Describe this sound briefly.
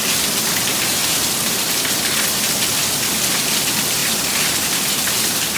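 Torrential tropical rain falling steadily: a dense, even hiss sprinkled with countless separate drop ticks.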